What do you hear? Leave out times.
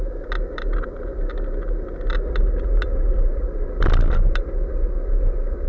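Wind buffeting and road rumble picked up by a bicycle-mounted action camera while riding.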